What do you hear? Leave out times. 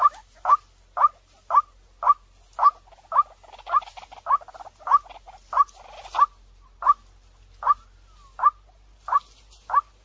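White-breasted waterhen calling.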